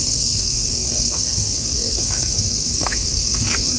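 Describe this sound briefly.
A steady, high-pitched chorus of cicadas in summer woodland, far louder than anything else, with a few faint clicks and low voices beneath it.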